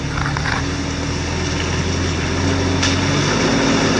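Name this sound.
truck engine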